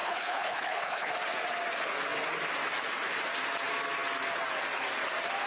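Large crowd applauding and cheering steadily, celebrating the Falcon 9 first stage's successful landing.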